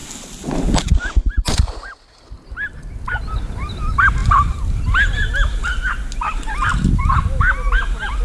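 Two gunshots about half a second in, less than a second apart, fired at a rabbit. Then podenco hounds yelp in quick, high-pitched series as they hunt through the cover.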